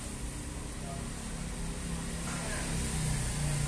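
Steady low engine rumble with a low hum, growing louder near the end, under faint background voices.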